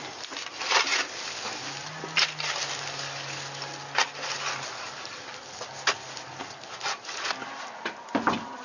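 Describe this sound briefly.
Burning coals in a wood-fired tandoor being raked and stirred with a wooden stick: irregular crackling, scraping and knocking of embers against the oven's walls, in a string of sharp clicks.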